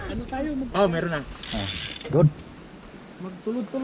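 Mountain bike rear freehub ratcheting in a brief fast buzz of clicks for about half a second, as a wheel freewheels, a little under two seconds in.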